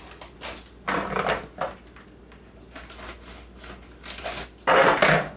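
Plastic bag of dried cranberries crinkling and crackling as it is handled and worked open, with two louder bursts of crackle, about a second in and near the end.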